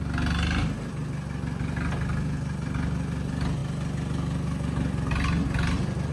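Diesel farm tractor engine running at a low, steady idle while the tractor is driven slowly. The sound swells briefly louder about half a second in and again near the end.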